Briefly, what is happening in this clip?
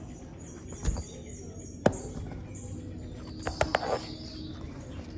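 A cat swiping at a wand toy inside a fabric play tunnel: a few sharp taps and rustles.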